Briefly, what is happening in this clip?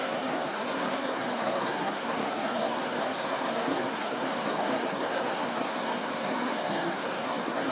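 Fast river running over shallows with slush ice drifting on it as it begins to freeze up.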